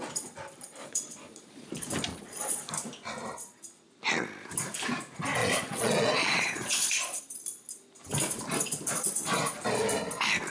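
Dog growling in three long bouts with short pauses between them.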